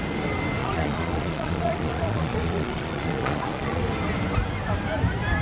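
Steady rushing and splashing water from the Splash Mountain log flume, under the chatter of a crowd; a few voices rise near the end.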